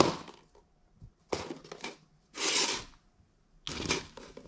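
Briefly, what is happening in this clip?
A cat pawing at a plastic ball-track toy, which gives five short, noisy bursts of rolling and scraping as the ball and toy are knocked about.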